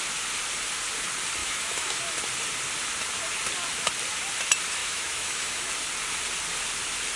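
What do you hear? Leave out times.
Steady rush of a small waterfall pouring into a pool.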